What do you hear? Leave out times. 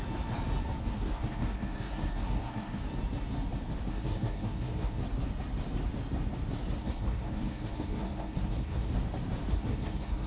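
Covered wagons of a long cement goods train rolling steadily past on the track, steel wheels running on the rails with a continuous rolling noise.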